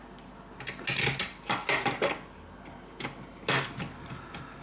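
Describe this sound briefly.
Hard plastic parts of an electric shower clicking and knocking against one another and against its plastic casing as a switch assembly is fitted back in and worked on with a screwdriver.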